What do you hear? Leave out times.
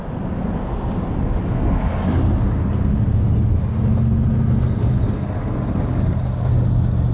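Road and traffic noise heard from a moving car, with wind buffeting the microphone.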